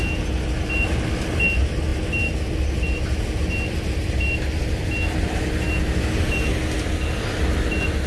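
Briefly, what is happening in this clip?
Shantui crawler bulldozer's diesel engine running steadily under load as it pushes soil and stone, with a heavy low rumble.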